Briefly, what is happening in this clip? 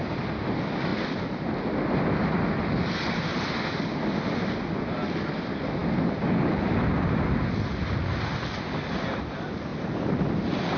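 Wind buffeting the microphone over the wash of sea water, aboard a schooner under sail, swelling and easing without any distinct event.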